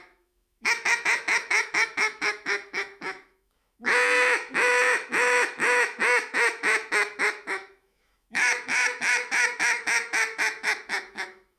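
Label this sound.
duck call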